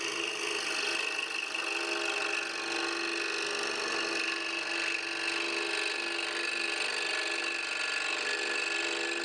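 Scroll saw running with its fine blade cutting a quarter set in a small wooden holder: a steady buzz with a high whine throughout.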